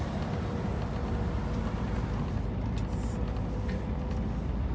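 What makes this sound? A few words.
truck engine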